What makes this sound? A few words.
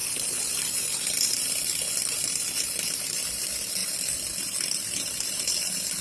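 electric motor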